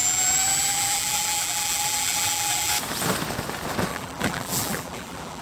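Flextail Gear Zero mini electric air pump running as it inflates a sleeping mat: a steady motor whine that rises slightly in pitch, then cuts off about two and a half seconds in. After that come quieter rustling and a few light knocks as the pump and mat are handled.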